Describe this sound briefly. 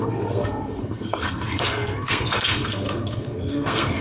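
White plastic spoon mashing and pressing soft boiled potato and banana peels against a plastic strainer: faint squishing with a few sharp clicks and scrapes of spoon on plastic.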